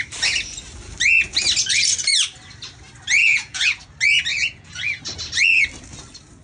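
A flock of cockatiels calling: many short, arching whistled squawks in quick runs of two to four.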